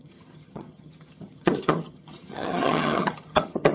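Plastic cling film being pulled and crinkled around balls of dough. A rasping stretch of about a second comes near the middle, with a few sharp clicks and taps around it.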